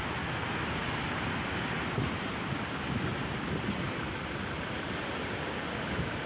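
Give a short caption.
Storm surf washing over a seafront pavement: a steady rush of churning white water that swells slightly now and then.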